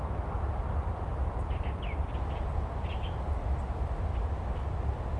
貓公石海濱公園, Lieyu Township - Wind and waves
Birds singing, In the woods, Wind and waves
Zoom H2n MS +XY